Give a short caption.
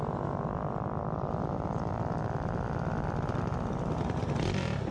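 Mini bike engines running.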